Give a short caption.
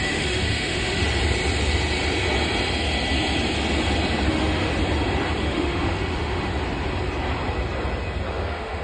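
Jet airliner's engines running as it moves along the runway.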